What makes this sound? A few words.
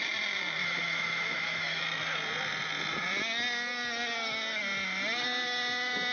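RC car engine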